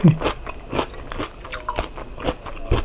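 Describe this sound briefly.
Close-up chewing and crunching of a mouthful of tam sua, spicy Thai papaya salad with rice noodles and raw shrimp.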